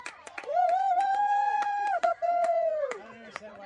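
A spectator's long, high-pitched cheering shout, held for about two and a half seconds with a brief break, over scattered hand claps.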